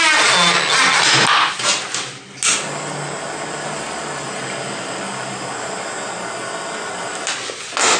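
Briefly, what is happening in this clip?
Cordless drill whirring in short runs whose pitch rises and falls with the trigger.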